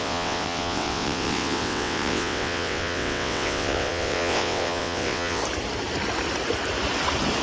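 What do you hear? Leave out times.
Sea surf washing on a beach: a steady, even rushing noise with no distinct breaks.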